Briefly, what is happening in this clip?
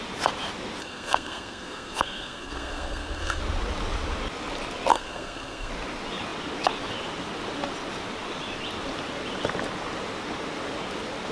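Kitchen knife chopping tomatoes on a wooden chopping board.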